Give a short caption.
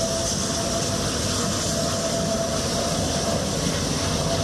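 Convair 580's twin Allison turboprop engines running as the aircraft taxis: a loud, steady high whine over a low rumble.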